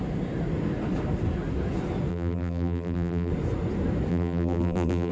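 New York City subway train running on the track: a steady low rumble, with a brief louder swell near the end.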